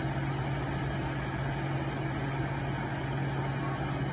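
A steady low mechanical hum at one constant pitch, with no change in loudness.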